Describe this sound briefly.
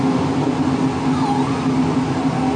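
Steady low mechanical hum of room background noise, even throughout with no distinct events.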